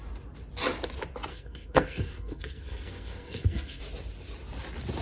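Paper workbooks being picked up and handled: rustling pages with a few light knocks, the sharpest about two seconds in.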